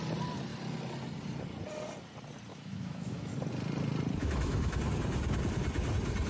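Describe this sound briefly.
Auto-rickshaw engine running steadily while riding along a road, with road noise.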